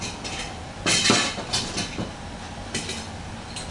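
Irregular knocks and clatter from parts and tools being handled, the loudest about a second in, followed by several lighter knocks.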